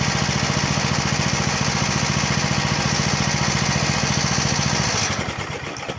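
Snapper rear-engine riding mower's engine running steadily and smoothly, just after its drivetrain rebuild; about five seconds in it is shut off and winds down to a stop.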